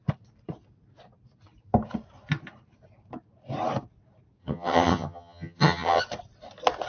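Trading cards and foil card packs handled by gloved hands: scattered light clicks and taps, then denser rustling and rubbing over the last three seconds or so.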